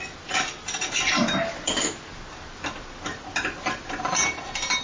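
Irregular light metallic clicks and taps, some with a short high ring, as the nut and 40-tooth blade are worked off the arbor of a Harbor Freight 4-inch Mighty-Mite table saw.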